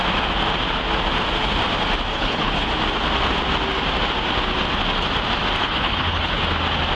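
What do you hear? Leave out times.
Steady wash of highway traffic noise: cars and trucks passing on a multi-lane expressway, mostly an even hiss of tyres on the road with a low rumble underneath.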